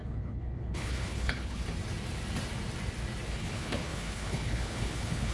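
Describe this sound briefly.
Chicken breasts sizzling in oil in a nonstick frying pan as they are turned with metal tongs.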